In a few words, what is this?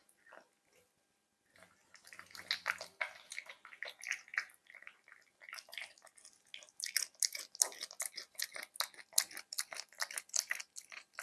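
cat eating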